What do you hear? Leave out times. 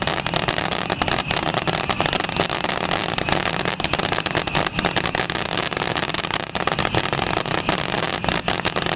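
Massed fireworks barrage: many ground-launched fountains and comets firing at once, with crackling stars, blending into one steady wall of noise dotted with countless small cracks and pops.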